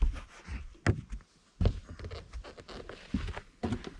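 A series of irregular knocks and thumps, about six in four seconds, from a person moving about on a bass boat's carpeted deck.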